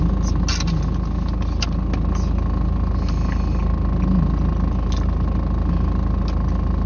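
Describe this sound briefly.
Steady hum of a car running, heard inside the cabin, with a few small clicks and taps from a plastic food cup and utensil being handled.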